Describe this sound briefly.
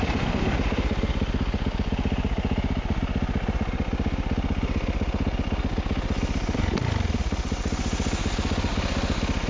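Motorcycle engine running continuously, its pitch dipping and rising a couple of times under the throttle.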